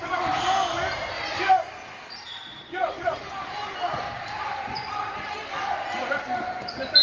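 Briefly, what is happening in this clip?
Basketball dribbled on a hardwood gym floor during play, with players' and spectators' shouts and calls echoing in the large gym.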